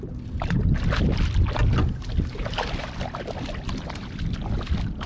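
Sea water slapping against the hull of a small moored fishing boat, with many short knocks and clatters scattered through it.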